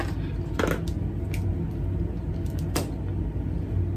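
A few light, scattered clicks from a lipstick tube and its packaging being handled and opened, over a steady low hum.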